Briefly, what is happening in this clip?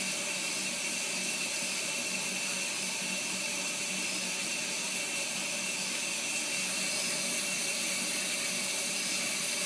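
Steady mechanical hum and hiss with several fixed tones, even throughout.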